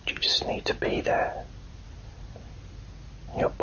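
Only whispered speech: a man whispering a short phrase about half a second in, then a pause of about two seconds, then whispering again near the end.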